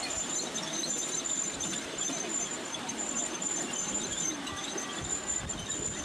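Miniature railway train running along its track, a steady rumble of wheels on rail heard from aboard, with a thin high wheel squeal that keeps coming and going.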